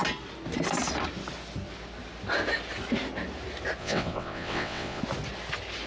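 Two sharp knocks about a second apart, then softer scattered taps and rustles of things being handled.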